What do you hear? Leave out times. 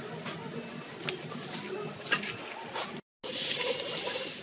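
Leafy branches and dry grass stalks rustling and crackling as they are handled.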